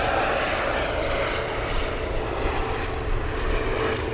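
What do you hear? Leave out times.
Airbus Helicopters EC135 P2 (H135) helicopter with twin turboshaft engines, lifting off and climbing away: a steady turbine whine over the low beat of the rotors.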